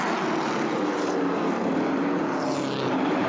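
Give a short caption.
A pack of race trucks at speed on an oval track, many engines running hard together, the engine notes rising and falling as the trucks pass by.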